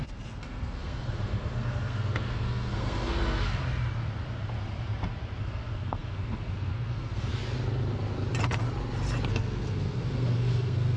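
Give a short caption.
Steady rumble of street traffic, mostly motorbikes.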